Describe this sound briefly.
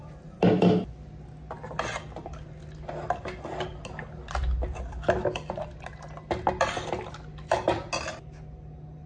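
Steel utensils clinking and knocking against a stainless steel pot in a series of sharp strikes, with a thin curry mixture poured in from a mixer jar and stirred with a steel ladle.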